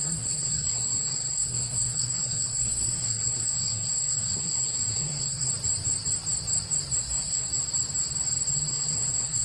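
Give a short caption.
Steady high-pitched insect chorus: a fast pulsing trill on two pitches, with a low hum underneath.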